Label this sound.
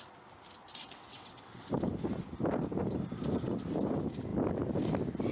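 handling noise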